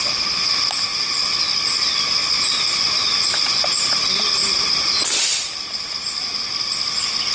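A single shot from a pre-charged pneumatic air rifle about five seconds in: one sharp crack with a short tail. Under it runs a steady high drone of insects.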